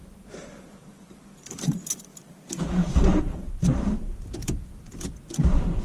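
Ignition keys rattling and clicking as the key is worked. A little past halfway comes a series of short, irregular starter-cranking bursts on the turbocharged VW Golf 2 GTI 16V, a hard start. Near the end the engine catches and runs.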